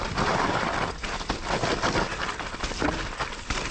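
Electric mountain bike riding down a steep, rough, muddy forest singletrack: a steady rush of tyre noise with frequent knocks and rattles from the bike over roots and stones.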